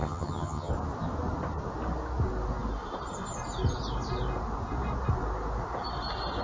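Small birds chirping faintly in short, quickly falling calls, several in a row about two and a half seconds in and a repeated call near the end, over a steady low outdoor rumble.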